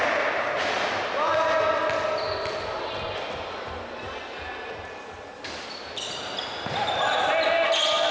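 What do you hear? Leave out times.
Basketball arena during a game: the ball bouncing on the hardwood court among crowd voices in a large hall.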